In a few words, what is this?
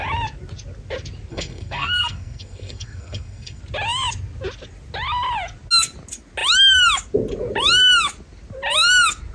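kitten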